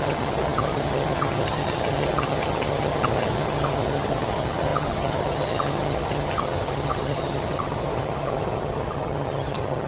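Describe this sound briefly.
Ambient soundtrack bed.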